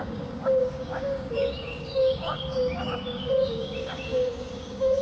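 Outdoor nature ambience: birds chirping, with a short low call repeating about twice a second.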